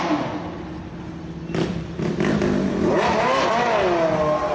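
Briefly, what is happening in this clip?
City traffic heard from inside a moving taxi: the cab's steady road drone.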